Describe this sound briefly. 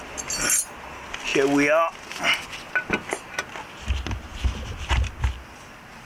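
Hand tools and steel suspension parts clinking and knocking as a car's front lower control arm is worked loose.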